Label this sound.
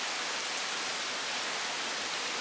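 noise, bird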